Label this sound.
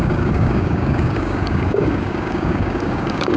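road traffic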